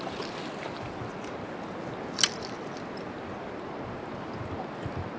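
Steady rush of river water, with one sharp click about two seconds in.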